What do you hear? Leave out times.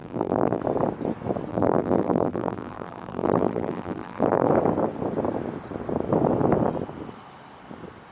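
Freight train rolling past, its rail cars clattering over the track in uneven surges.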